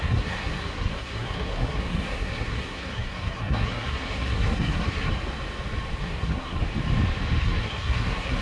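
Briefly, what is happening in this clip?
Steady machinery rumble carrying a constant high hum, with gusts of wind buffeting the microphone in the low end.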